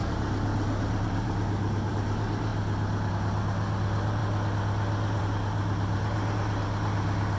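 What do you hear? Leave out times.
Detroit Diesel 8V92 two-stroke V8 diesel in a 1977 Kenworth W900A, naturally aspirated, idling steadily.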